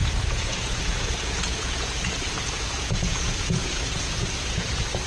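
Water running and splashing steadily from a rock waterfall feature into an ornamental pond. Two soft thumps come about three seconds in.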